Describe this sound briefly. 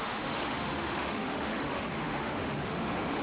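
Old passenger carriage of a diesel-hauled museum train running along the track.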